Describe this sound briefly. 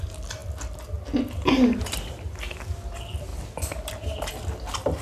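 People eating rice by hand: chewing with small wet clicks and the squish of fingers working biryani.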